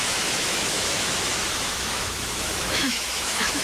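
Steady rushing noise of sea wind and surf, with a few brief pitched sounds about three seconds in.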